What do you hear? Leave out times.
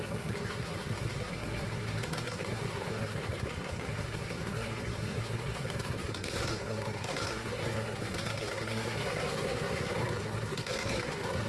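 Mitsubishi L3E three-cylinder diesel engine running steadily at idle.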